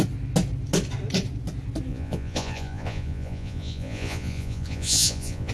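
A cat meowing, with sharp slaps and knocks of bread dough being worked in a plastic basin in the first second or so, and a plastic bag rustling near the end.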